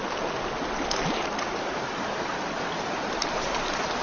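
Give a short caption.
Shallow, rocky creek rushing over stones in a steady wash of water. A few short sharp sounds sit on top of it.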